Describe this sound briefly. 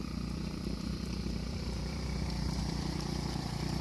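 Small engine of a two-wheel-drive off-road motorcycle being started, catching and settling into a steady idle.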